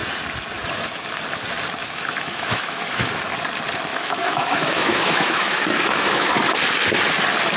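Raw chicken pieces sizzling in hot oil with fried onions in a large pot, with scattered sharp pops; the sizzle grows louder about halfway through.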